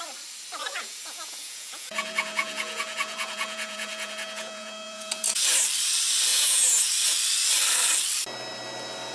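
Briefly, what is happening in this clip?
Hand work on heavy hardwood joinery: wood rubbing, scraping and knocking as large beams are fitted and pared.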